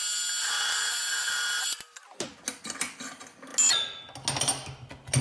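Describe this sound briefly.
Drill press drilling out the hard steel retaining pin of a turbocharger wastegate bushing.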